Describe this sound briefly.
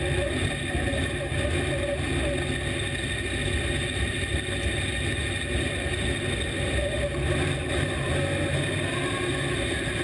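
Dirt late model race car's V8 engine running loud and steady, heard from inside the cockpit.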